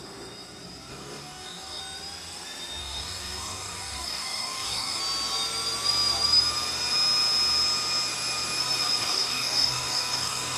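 3D-printed PLA 120 mm fan driven by a race-quad brushless motor, spinning up past 5,500 RPM toward 6,000: a whine with rushing air that rises in pitch and grows louder over the first six seconds, then holds high and steady. At these speeds the blade has begun to wobble and vibrate.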